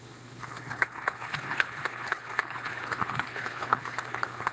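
Audience applauding: clapping that starts about a second in and dies away near the end.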